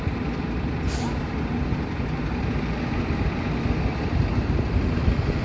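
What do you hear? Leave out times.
Steady low rumble of a heavy air-braked vehicle.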